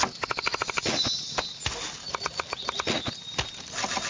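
Fast chopping with a cleaver on a wooden cutting board, sharp knocks in quick runs of several strikes a second as it cuts through an onion and then a pepper.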